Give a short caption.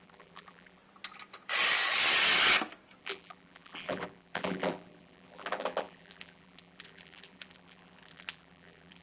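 Ratcheting wrench clicking in short, irregular runs as bolts are turned on a car engine, with metal tool clinks and a few louder bursts of clatter.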